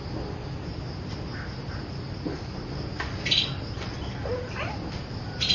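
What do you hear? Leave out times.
Outdoor ambience.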